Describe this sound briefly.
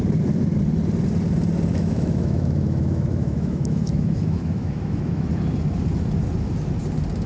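Cabin noise of a four-engined Airbus A380 on its takeoff roll.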